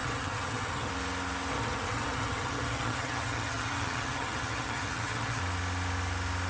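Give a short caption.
TimberKing 2520 portable bandsaw mill running steadily under load while its band blade cuts through a hardwood log.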